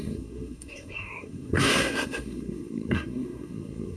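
Kitten purring steadily and faintly, with a short squeaky chirp about a second in and a brief rustle near two seconds.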